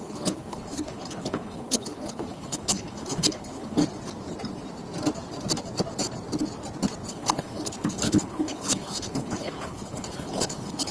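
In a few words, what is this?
chisel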